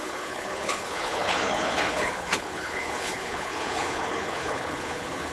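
MAN TGE van's 2.0-litre diesel engine running at low speed, heard from inside the cab, with road and tyre noise. A few short clicks and knocks break through, the sharpest about two seconds in.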